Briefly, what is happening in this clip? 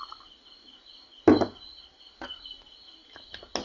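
Crickets chirping steadily, over the handling sounds of a small glass whiskey bottle: clicks as its cap is opened, a short pour into a glass, and knocks on the table.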